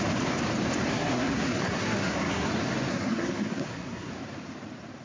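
Steady low rumbling background noise, with a few faint clicks, fading out to silence at the very end.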